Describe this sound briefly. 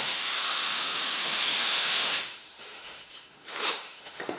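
Steel drywall taping knife scraping setting-type joint compound across drywall screw heads in repeated strokes.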